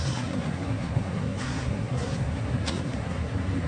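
A steady low room hum, with faint strokes of a Sharpie felt-tip marker writing on paper in the first moments.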